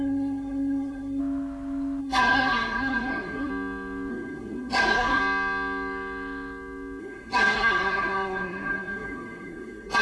bourscheid, church, bells
At the church. The 10 o clock bells.
Bourscheid, Kirche, Glocken
Bei der Kirche. Die 10:00 Uhr-Glocken.
Bourscheid, église, cloches
À l’église. Le carillon de 10h00.
Project - Klangraum Our - topographic field recordings, sound objects and social ambiences
3 August 2011, 15:32